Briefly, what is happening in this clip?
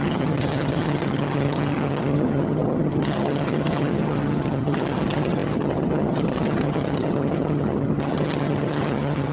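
Chiarappa Fireworks aerial display at full intensity.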